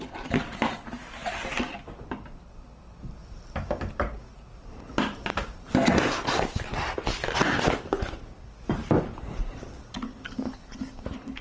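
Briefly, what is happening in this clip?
Clatter of plastic containers and a scoop being handled while a protein shake is made.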